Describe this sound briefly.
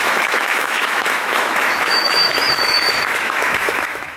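Audience applauding.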